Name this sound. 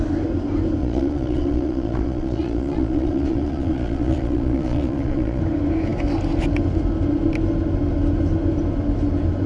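oil furnace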